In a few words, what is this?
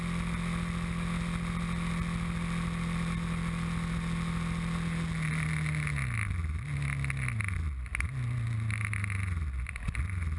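race car engine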